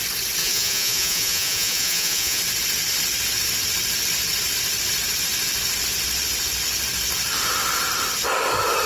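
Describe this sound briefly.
Fidget spinner whirring steadily on its bearing, held close to the microphone.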